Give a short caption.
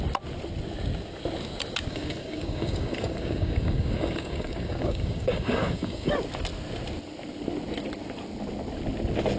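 A mountain bike rolling down a dirt singletrack, heard from the bike: a rumbling mix of tyre noise and wind on the microphone that swells and fades with speed, with a few sharp rattles and knocks as the bike hits bumps.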